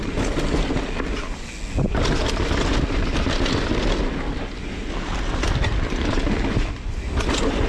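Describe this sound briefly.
Mountain bike descending a dirt trail at speed: steady wind buffeting the microphone over the rush of knobby tyres on dirt, with frequent knocks and rattles from the bike as it hits roots and bumps.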